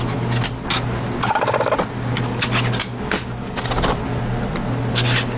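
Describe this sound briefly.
Metal pull-tab tins of luncheon meat being handled and opened on a wooden board: scattered clicks and clinks of the tins.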